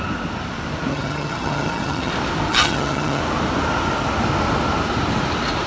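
Red electric multiple-unit train running across an elevated rail bridge: a steady rumble with a faint high whine, growing a little louder as it nears. Two sharp clicks cut through, about three seconds apart.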